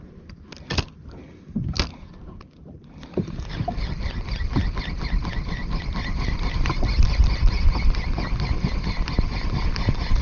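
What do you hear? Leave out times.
Spinning reel being cranked fast.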